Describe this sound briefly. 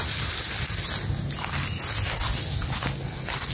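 Bull Terrier puppies, six weeks old, scuffling and pawing through dry pine needles and at tree bark.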